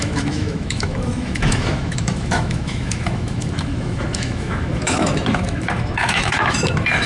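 Tableware clatter: dishes, a glass and metal utensils clinking and tapping on a wooden table, a few scattered clicks and then a busier run of clinks in the second half, over steady background noise.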